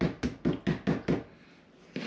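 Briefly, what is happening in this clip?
Meat mallet pounding raw steak on a cutting board to tenderize it.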